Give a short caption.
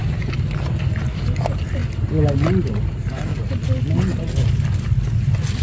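A macaque eating ripe mango close to the microphone, with many short wet smacking and chewing clicks.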